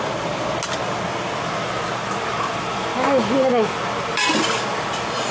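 Seafood pancake batter frying on a large steel griddle with a steady sizzle, and two sharp clanks of a metal spatula on the griddle: one about half a second in, and a louder one past the halfway mark.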